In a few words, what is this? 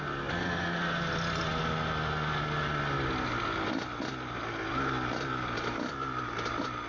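motorcycle engine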